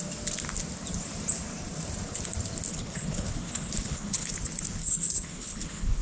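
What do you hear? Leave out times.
Red-bellied woodpecker pecking through birdseed on a mesh platform feeder: scattered, irregular light clicks and rustles of seed.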